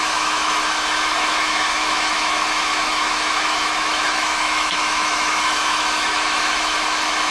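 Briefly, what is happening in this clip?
Electric heat gun blowing steadily on a crankshaft ball bearing, heating it so it expands and will slide into place. A few faint ticks are heard.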